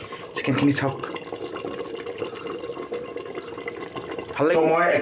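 Metal ladle stirring and scraping food in an aluminium pressure cooker, over a steady hiss, followed by a man's voice near the end.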